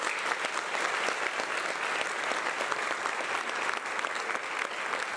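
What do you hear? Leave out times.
An audience applauding: many people clapping in a dense, steady round.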